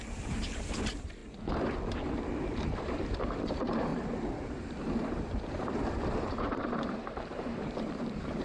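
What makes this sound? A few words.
wind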